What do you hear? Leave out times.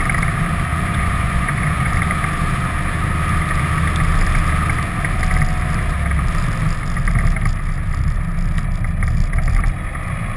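Vehicle driving along a winding mountain road: steady low rumble of engine and tyre noise with some wind on the microphone.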